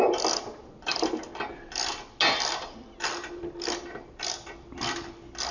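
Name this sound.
ratchet wrench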